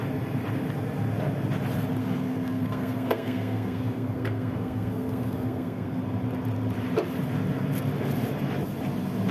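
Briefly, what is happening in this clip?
Steady low rumble of commercial kitchen equipment, with a constant hum and a few light knocks and clatters scattered through it.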